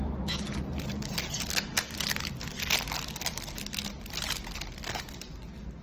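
A Magic: The Gathering draft booster pack's foil wrapper being torn open and crinkled: a run of crackling and tearing that starts about half a second in and dies away near the end.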